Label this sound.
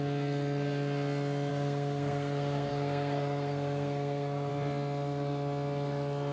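hum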